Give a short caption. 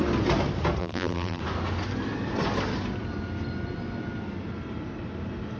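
Natural-gas McNeilus front-loader garbage truck running, its engine revving with rising whines as the hydraulic forks lift a dumpster over the cab. Sharp metal knocks come as the container is dumped and shaken at the top.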